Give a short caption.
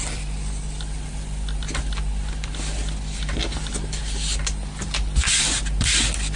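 Hands rubbing strips of brown paper tape down onto a cardboard sheet: irregular dry rubbing strokes coming in bunches, with quieter stretches between.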